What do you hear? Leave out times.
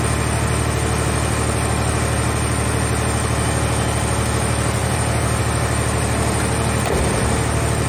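Hydraulic scrap car baler's power unit running with a steady low drone.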